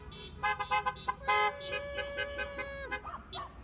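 Car horns honking from cars driving past in a parade: a run of short toots, then one long honk lasting about a second and a half.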